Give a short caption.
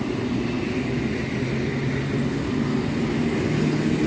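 A red electric multiple unit runs past along the platform.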